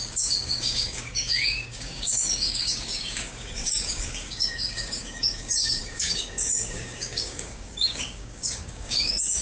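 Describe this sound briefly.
Caged goldfinches of the large race (jilguero mayor) twittering with many quick, high chirps.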